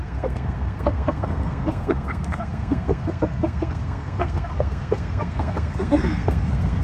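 A flock of Asil chickens clucking, a steady stream of short clucks from several birds at once, over a steady low rumble.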